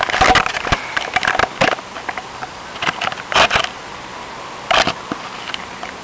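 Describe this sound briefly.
Camera microphone rubbing and knocking against a hoodie's fabric and drawstrings: irregular scrapes, crackles and clicks over a steady hiss.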